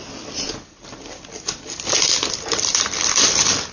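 Crisp iceberg lettuce leaves being handled and pulled apart: quiet at first, then a dense run of crinkling and tearing from about halfway in, loudest near the end.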